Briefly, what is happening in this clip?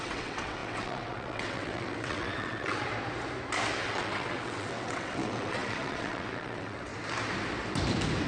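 Ice hockey play in an echoing rink: a scatter of sharp knocks and heavier thuds from sticks, puck and players hitting the boards.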